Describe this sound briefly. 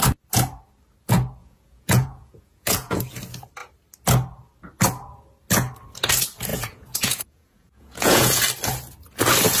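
Clear slime being pressed and poked with the fingers.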